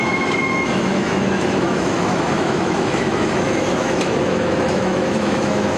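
Motor-driven roller-head mug forming machine and workshop machinery running steadily, a continuous mechanical din as clay mugs are pressed in their moulds.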